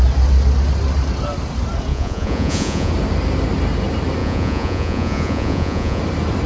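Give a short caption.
Busy street ambience: vehicle engines and traffic rumble mixed with the chatter of passing pedestrians.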